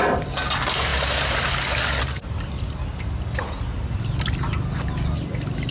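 Water splashing into an aluminium basin, with a sharp knock near the start and a burst of splashing for about two seconds after it. Then fainter trickling and dripping as a hand works in the shallow water.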